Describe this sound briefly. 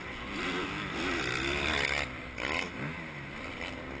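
Dirt bike engine being ridden hard, revving up and falling back over and over as the rider works the throttle and gears, with a rushing noise of wind on the microphone. A few sharp knocks cut through.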